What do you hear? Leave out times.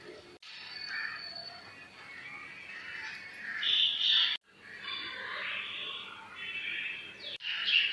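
Birds calling and chirping, with crows cawing among them, in short stretches broken by sudden cuts.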